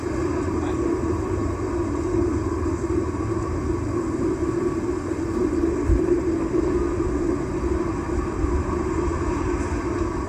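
Outdoor horn loudspeaker of a mini bosai musen warning system switched on and live, putting out a steady hum with hiss and no tone yet; it starts suddenly at the outset.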